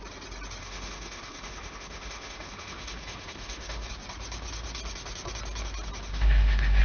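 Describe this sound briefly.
A pen scratching faintly on paper as it colours in a drawing.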